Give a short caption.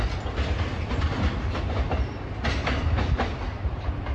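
Electric train pulling away over the rail joints: a low rumble with its wheels clacking.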